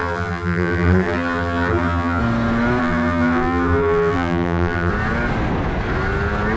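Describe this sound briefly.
Honda Dio scooter engine under way, its revs repeatedly rising and falling as it accelerates and eases off through the CVT. The rider afterwards says the CVT is slipping.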